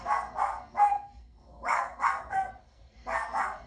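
A dog barking in three quick runs of three or four barks each.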